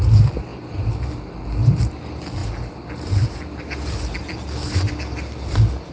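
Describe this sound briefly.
Crickets chirping steadily in a fast, even pulse, with soft low thuds of footsteps on grass at walking pace.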